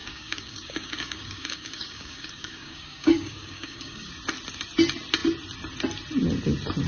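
Chopped onions sizzling in hot oil in a steel handi, a steady hiss with fine crackles as they fry towards browning.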